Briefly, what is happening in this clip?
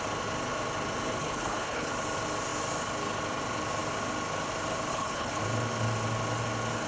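Pressure washer running with a steady mechanical hum while its jet sprays water onto a marble statue, cleaning it.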